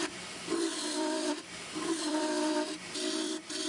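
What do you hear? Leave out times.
Gouge cutting a spinning wooden spoon blank on a lathe: a rough hissing, scraping cut over a humming tone.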